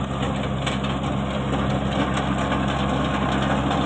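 Kubota 21 hp mini tractor's diesel engine running steadily under load, driving a reverse-forward rotavator that churns soil, with the PTO at 540 rpm.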